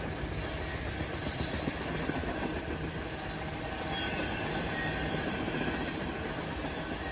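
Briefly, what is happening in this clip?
Mixed freight train cars rolling past at speed.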